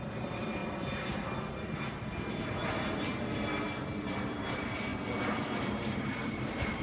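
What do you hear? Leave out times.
Jet airliner climbing out just after takeoff.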